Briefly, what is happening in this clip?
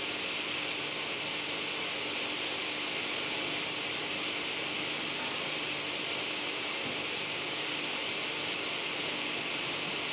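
Power tool running in an aluminium workshop: a steady hiss of machine noise.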